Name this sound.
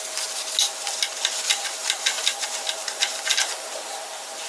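sewing machine cleaning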